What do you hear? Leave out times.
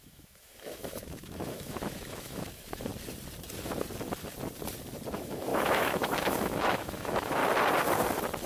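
Wind buffeting the microphone of a snowboarder riding down through powder, mixed with the hiss of the board sliding and spraying snow.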